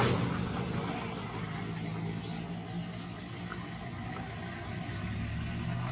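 A motor vehicle engine idling steadily: a low, even hum.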